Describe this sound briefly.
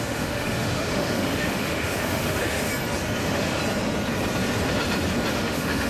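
Double-stack container well cars of a long freight train rolling steadily past, the wheels rumbling and clacking over the rail joints. Faint steady wheel squeal runs over the rumble.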